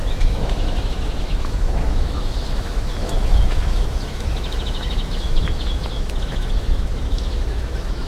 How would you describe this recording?
short walk over the cemetery of Esch-sur-Alzette, (Sony PCM D50, Primo EM172)